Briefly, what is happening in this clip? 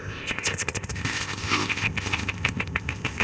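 Hungry stray cats meowing for food.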